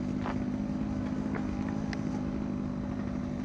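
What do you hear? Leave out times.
Small model-aircraft engine idling steadily.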